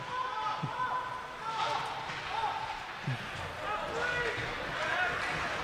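Indoor ice rink ambience during live play: faint, echoing voices of players and spectators with a few dull thuds from the play on the ice.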